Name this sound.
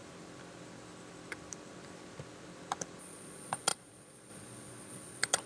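computer mouse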